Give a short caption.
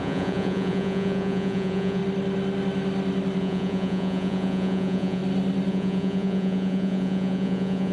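Walker T27i zero-turn mower's Kohler engine and leaf-vacuum blower running as a steady hum.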